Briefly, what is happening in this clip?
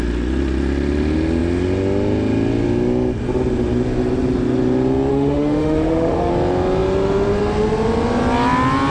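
Sport motorcycle engine heard while riding.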